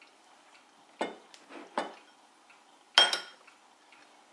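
A spoon and a ceramic bowl clinking three times, the last clink the loudest, with a short ring.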